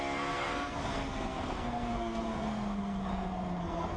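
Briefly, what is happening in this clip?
Citroën Saxo race car's four-cylinder engine heard from inside the cabin, its revs falling and rising as the car slows for corners and accelerates.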